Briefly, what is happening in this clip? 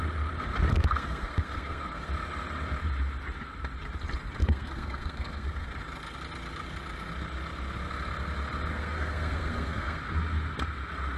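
Racing go-kart engine running hard on track, its pitch climbing steadily along the straights and falling away for the corners. It is heard close up from a camera mounted on the kart, under a heavy low rumble, with a few sharp knocks.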